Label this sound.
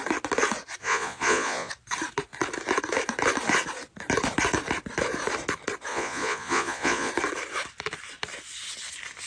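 cardboard box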